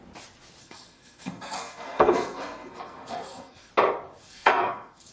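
Knocks and clatter of a table being set: dishes and cutlery put down on a wooden dining table, with three louder knocks a little past halfway.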